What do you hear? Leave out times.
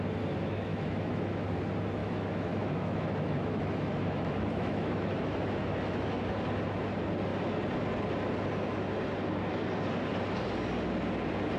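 Pair of London Underground battery locomotives approaching through the Central Line tube tunnel.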